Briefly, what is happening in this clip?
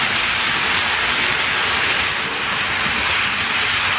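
HO scale model train rolling along sectional track: the small metal wheels on the rails and joints make a steady rushing clatter.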